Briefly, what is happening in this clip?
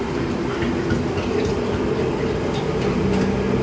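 Tap water running into a kitchen sink over a steady mechanical hum.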